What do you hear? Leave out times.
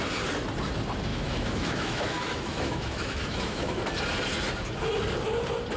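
Freight train cars, bulkhead flatcars and tank cars, rolling past with steady running noise and repeated clacks of wheels over rail joints.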